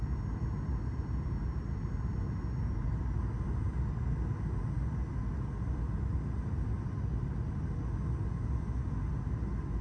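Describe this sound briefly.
Boeing 737-800 passenger-cabin noise: a steady, deep roar of engines and airflow with faint steady high tones over it.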